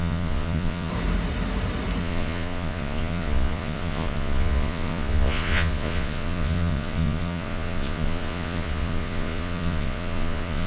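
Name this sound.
metal tools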